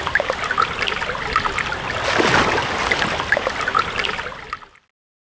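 Shallow stream water trickling softly, with small scattered plinks and splashes as a hand releases a brook trout in the water. It fades out about four and a half seconds in.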